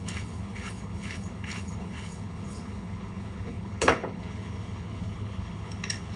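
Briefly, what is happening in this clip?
Light clinks and taps of a metal spoon and small ceramic dishes against a ceramic mixing bowl, scattered and irregular.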